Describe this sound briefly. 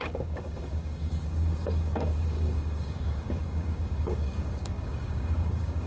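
Small folding saw blade of a multitool cutting a thin wooden stick by hand, with repeated rasping, scraping strokes of wood.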